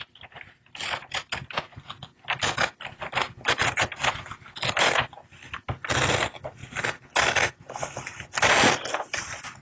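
Scissors cutting through a sheet of wrapping paper: a quick, uneven run of snips with the paper crinkling and rustling, the loudest about eight and a half seconds in.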